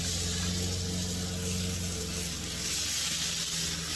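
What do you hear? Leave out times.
Eye of round roast sizzling on a hot steel flat-top griddle.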